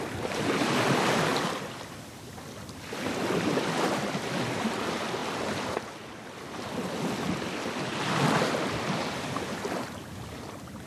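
Sea waves washing on the shore, the noise swelling and fading every few seconds, with some wind.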